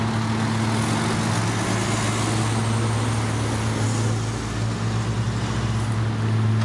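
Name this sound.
diesel engine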